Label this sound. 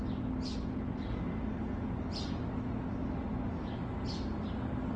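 house sparrow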